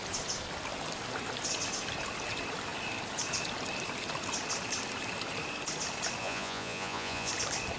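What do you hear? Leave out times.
Steady rushing outdoor ambience that sounds like running water.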